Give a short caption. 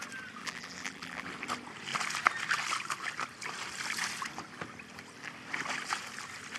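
Clothes being hand-washed in a shallow stream: splashing and dripping as wet cloth is wrung out, rubbed and dunked, over the trickle of running water.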